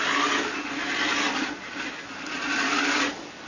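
A small RC toy car's electric drive motor and gearbox whirring, its wheels rolling on a wooden floor. The car is driven in short spurts, so the whirr stops and starts again twice.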